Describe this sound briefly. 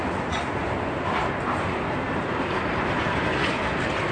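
Freight train of container wagons carrying tank containers passing close by at speed: a steady rumble of wheels on rails with many sharp clicks and clatters from the wagons.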